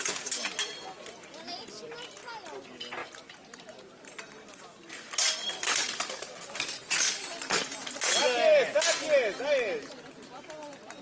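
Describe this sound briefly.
Steel swords clashing against each other and against plate armour in a medieval armoured duel. The blows come in three rapid flurries of sharp metallic clanks, with pauses between them.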